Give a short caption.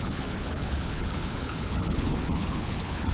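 Storm rain pouring steadily, with a low rumble underneath.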